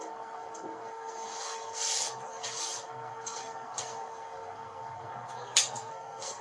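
Whiteboard marker scratching out a few short strokes about two seconds in, then a couple of sharp light clicks, over a steady faint hum.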